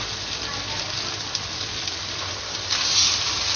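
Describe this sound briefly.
Yellow noodles sizzling as they are dry stir-fried in a wok, with no water added, while a spatula stirs and tosses them. Sharp clicks of the spatula against the pan are scattered throughout.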